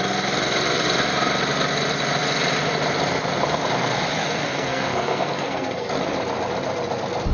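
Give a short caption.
Classic truck engines running close by, their engine speed rising and falling in places as they are revved and pull away.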